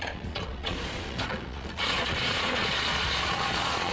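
A few sharp metallic clicks as a socket is fitted to a bolt. Then, about one and a half seconds in, a cordless drill-driver runs steadily for about two and a half seconds, driving a bolt that holds a steel skid plate to the crossmember.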